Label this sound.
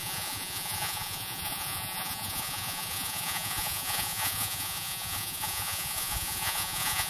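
pole saw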